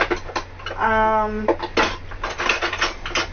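Cutlery clattering and clinking as utensils are rummaged through in a kitchen drawer. A brief steady tone sounds a little over half a second in.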